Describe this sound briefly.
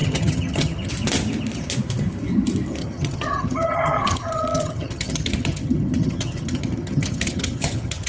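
Wood fire crackling and popping with many sharp snaps over the low, steady rush of the flames. Birds call in the background.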